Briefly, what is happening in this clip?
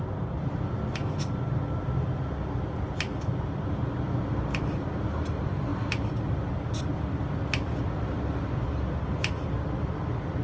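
Kitchen knife chopping through petai beans onto a cutting board: about a dozen sharp, irregularly spaced taps as the beans are halved one by one, over a steady low background hum.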